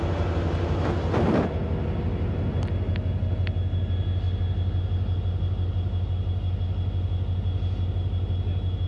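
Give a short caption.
A train running, heard from on board at an open window: a steady low rumble throughout.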